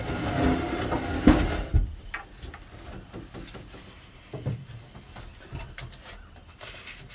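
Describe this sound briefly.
A single .300 Winchester Magnum rifle shot, very loud.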